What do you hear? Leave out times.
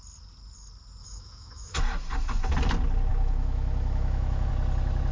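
Inside the cab of a Takeuchi TB235-2 mini excavator.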